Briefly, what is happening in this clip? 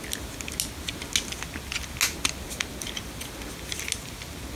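Small plastic clicks and faint handling as a Transformers G1 Outback minicar toy's parts are folded and snapped into vehicle mode.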